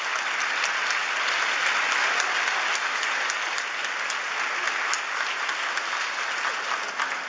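Audience applauding, a dense patter of clapping that dies away near the end.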